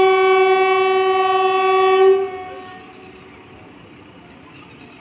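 Electric locomotive's air horn sounding one steady single-pitch blast of about two and a half seconds, then fading away.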